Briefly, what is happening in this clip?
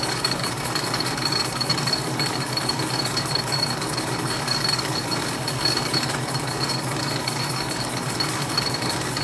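Atlas metal lathe running steadily, its change gears set up for thread cutting at 16 threads per inch, turning work between centres with a lathe dog: an even mechanical hum with a thin, steady high whine.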